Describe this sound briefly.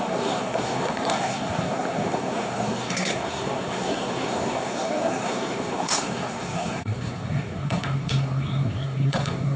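Metal ladle and spoon clinking now and then against a stainless-steel stew pot and a ceramic bowl while stew is ladled out.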